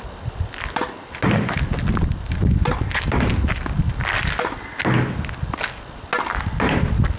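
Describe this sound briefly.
Tennis ball being hit hard against a practice wall in a steady rally.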